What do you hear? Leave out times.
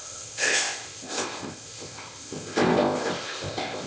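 Handling noise of a phone being wedged among artificial Christmas tree branches and ornaments: a series of separate bumps and rustles.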